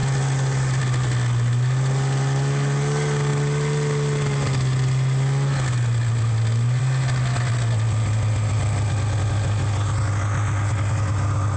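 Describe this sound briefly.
Polaris Indy two-stroke snowmobile engine running under steady throttle while towing a snowboarder, its pitch dipping briefly a few times.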